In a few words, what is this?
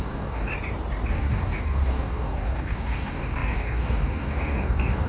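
chirping animal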